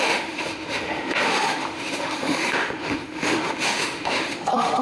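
Kraft-paper takeout box being pried and pulled open by hand: irregular rustling and scraping of the paperboard, with a couple of sharp clicks.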